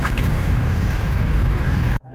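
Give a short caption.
Steady wind rumbling on the microphone outdoors.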